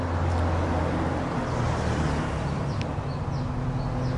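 A steady low motor rumble that slowly grows louder, with a couple of faint clicks.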